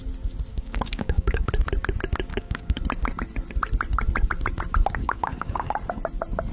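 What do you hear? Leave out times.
Close-up ASMR mouth sounds.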